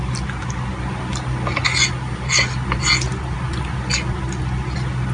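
Forks clicking and scraping on a serving plate while apple crumble is chewed, with a few sharp clicks about one and a half to three and a half seconds in, over a low steady hum.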